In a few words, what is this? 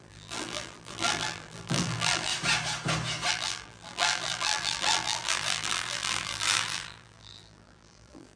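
hacksaw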